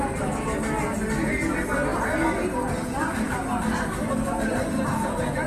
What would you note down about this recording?
one minute for this corner: Vetrinjska ulica and Tkalski prehod